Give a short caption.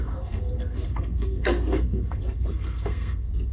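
Close-miked chewing and mouth noises of a person eating breakfast food.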